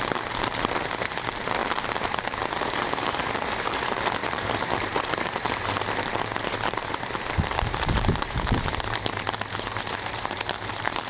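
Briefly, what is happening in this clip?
Heavy rain pouring steadily, pattering on an umbrella overhead.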